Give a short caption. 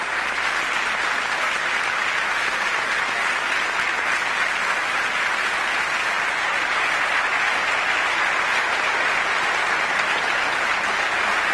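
Large audience applauding steadily and without a break, a long welcoming ovation.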